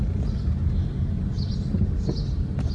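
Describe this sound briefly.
Car driving slowly, heard from inside the cabin as a low steady rumble of engine and tyres.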